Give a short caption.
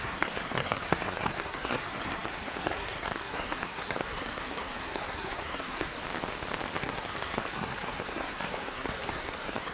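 Steady low hiss with scattered faint clicks and crackles, the background noise of a silent amateur film transfer; no sound of the trains is heard.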